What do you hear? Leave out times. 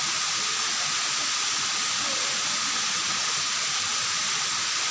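Steady rush of the waterfall, an even hiss-like roar that never changes.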